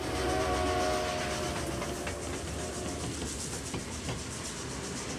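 A train sounds its horn for about a second and a half, then runs on with a steady rattle and clatter of wheels on the rails.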